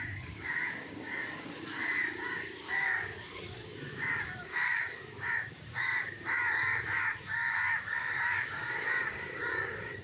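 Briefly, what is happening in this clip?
Purple swamphen calling.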